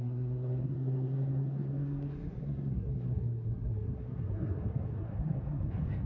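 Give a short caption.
Skoda Octavia RS engine heard from inside the cabin, driven hard on a circuit: it climbs in pitch under acceleration several times and drops back when the driver lifts for corners, over steady tyre and road noise.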